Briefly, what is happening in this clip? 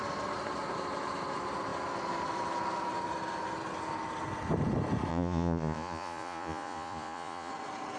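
Sur-Ron X electric dirt bike's motor and drivetrain whining while riding.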